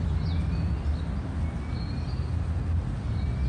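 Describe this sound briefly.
Birds calling: short chirps and whistles.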